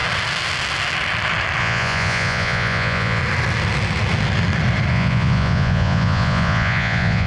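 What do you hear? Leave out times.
Saab JAS 39 Gripen's single jet engine at full power with afterburner on the takeoff roll.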